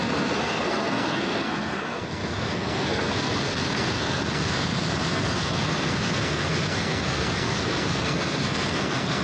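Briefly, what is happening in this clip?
Mixed freight train of hoppers, tank cars and boxcars rolling past close by: steel wheels running on the rails, loud and steady.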